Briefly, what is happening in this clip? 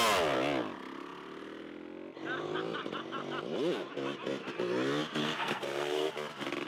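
Two-stroke motocross bike held at high revs during a burnout.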